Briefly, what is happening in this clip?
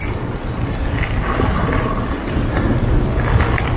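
Mountain bike ridden over a dirt singletrack trail: a continuous rolling noise of knobby tyres on dirt and leaves, broken by frequent sharp rattles and knocks as the bike goes over bumps.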